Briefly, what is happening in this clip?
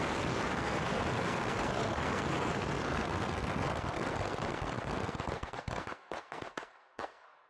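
Thousands of bundled firecrackers going off at once: a sudden bang.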